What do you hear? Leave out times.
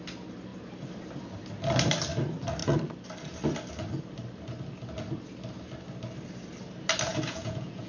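A toy bug jar rolling and knocking on a hardwood floor as a kitten paws it, in two bursts of clatter.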